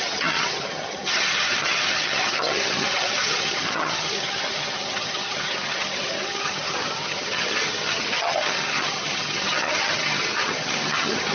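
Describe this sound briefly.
Korean green-onion and seafood pancake batter frying on a flat steel griddle, a steady sizzle under repeated clacks and scrapes of large metal spatulas chopping and pressing the scallions against the griddle.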